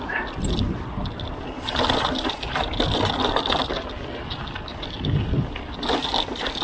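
Mountain bike being ridden along a forest trail: tyres running over the dirt, with the chain and bike rattling and clicking over bumps and a steady low rumble of wind on the microphone.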